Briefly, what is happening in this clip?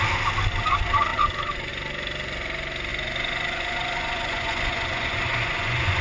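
Go-kart engine heard from the kart's onboard camera, climbing in revs along the straights and dropping off into the corners, with wind rushing over the microphone.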